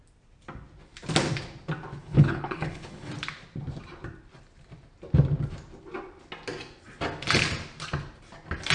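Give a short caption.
Halves of a fiberglass form being pried apart along their bolted flange seam: an uneven run of knocks, thumps and scraping as the joint works loose.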